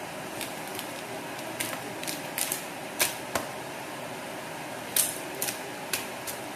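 Large kitchen knife cutting through crispy fried pork belly and knocking on a wooden cutting board: a scattering of sharp crunches and knocks, the two loudest close together about two and a half seconds in.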